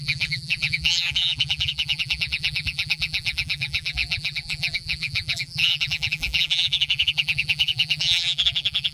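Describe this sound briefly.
White-throated kingfisher nestlings in their burrow giving continuous rapid, rasping begging calls, over a low steady hum.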